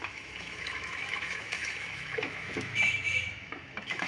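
Water being poured into a pressure cooker of fried masala and red kidney beans, splashing into the pot, with a few light clicks.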